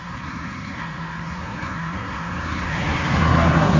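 A motor vehicle, growing steadily louder to its loudest near the end, over a steady low hum.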